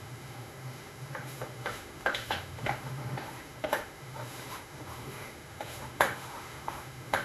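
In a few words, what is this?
spoon and bowl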